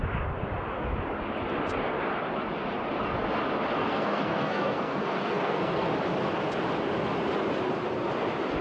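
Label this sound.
airplane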